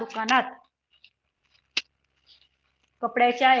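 A woman's voice speaking, then a pause of about two seconds broken by one sharp click, after which she speaks again.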